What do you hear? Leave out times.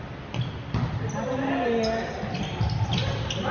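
A volleyball being played in a rally: repeated sharp slaps of hands and forearms on the ball and the ball hitting the wooden court, with players calling out, all echoing in a large sports hall.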